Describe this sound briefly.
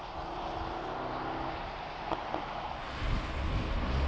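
Several performance cars accelerating hard away one after another on a wet road, each engine note climbing and dropping back as it shifts up through the gears, over a hiss of tyres on wet asphalt.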